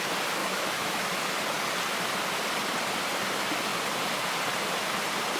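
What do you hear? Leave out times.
Water cascading down a waterfall's rock steps: a steady, even rush of falling water.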